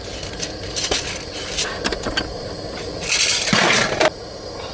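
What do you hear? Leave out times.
Coffee beans rattling and clinking in a glass jar and metal containers, with taps and clatter of handling.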